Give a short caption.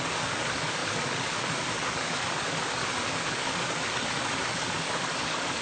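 Small woodland stream spilling over mossy rocks in little cascades into a shallow pool: a steady, even splashing rush of water.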